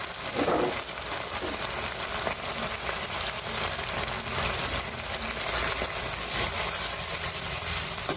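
Canned sardines in tomato sauce with onions sizzling steadily in a wok, with a brief knock about half a second in.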